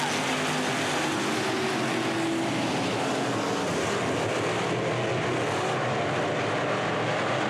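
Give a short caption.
A pack of IMCA sport modified dirt-track race cars running at speed, their V8 engines loud and continuous, pitch rising and falling as the cars accelerate and pass.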